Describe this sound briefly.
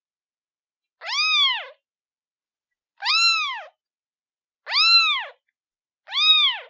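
A kitten meowing over and over.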